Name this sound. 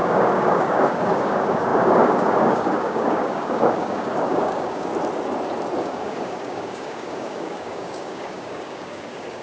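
thunder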